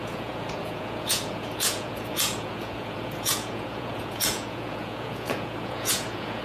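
Steady low room hum with seven short, sharp clicks spread irregularly over several seconds.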